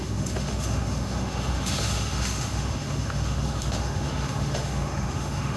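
Outdoor ambience: a steady low rumble, with a faint high tone pulsing evenly several times a second and a few light clicks.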